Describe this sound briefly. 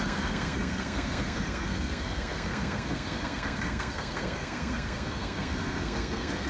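A freight train's empty coal hopper cars rolling past: a steady rumble with the wheels clicking and clacking over the rails.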